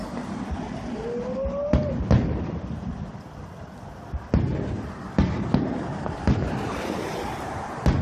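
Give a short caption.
Aerial fireworks shells bursting in the distance: about a dozen sharp booms at irregular intervals. Car engines run steadily underneath.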